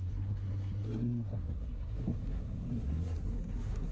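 Holden VS Commodore engine running under throttle, heard from inside the cabin; the engine note drops partway through and climbs again a couple of seconds later.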